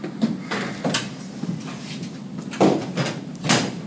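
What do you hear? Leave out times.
Metal clanks and rattles from an ambulance stretcher being handled.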